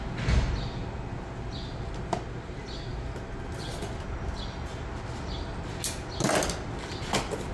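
Several knocks and clanks of hand tools and brake parts being handled during a rear brake job. The loudest knock comes about two-thirds of the way in, with a brief ring.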